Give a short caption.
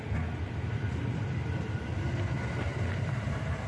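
JR West 521 series two-car electric train pulling along the platform, its motors whining in slowly rising pitch as it gathers speed over a steady low rumble from the wheels.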